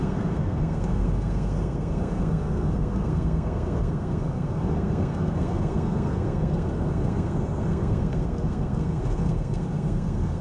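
Volkswagen Beetle's air-cooled flat-four engine running steadily as the car drives along, heard from inside the cabin.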